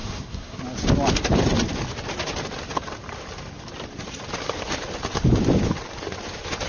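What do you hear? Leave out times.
A flock of doves in a wire-mesh cage flapping and fluttering their wings in short bursts, with sharp wing clatters a few times.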